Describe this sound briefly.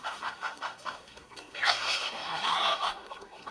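A flock of young turkeys calling with many short clucks and chirps.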